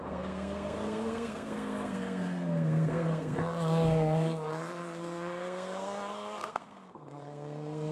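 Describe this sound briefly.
Fiat Coupé Turbo racing through a slalom course, its engine revving up and dropping back again and again as it accelerates and brakes between corners.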